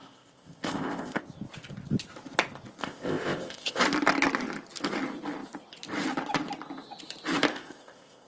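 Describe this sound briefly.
A frustrated dog scratching and knocking at something.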